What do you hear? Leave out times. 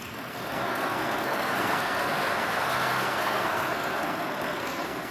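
Sound installation of amplified rotating objects sounding a loud, dense noise with no clear pitch.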